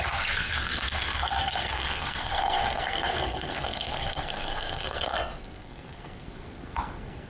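Hot water poured in a steady stream into a large glass mixing bowl, filling a water bath; the pour stops sharply about five seconds in. Near the end there is a single sharp clink of glass.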